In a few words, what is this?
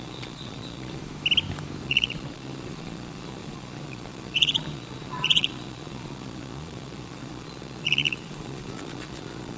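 duckling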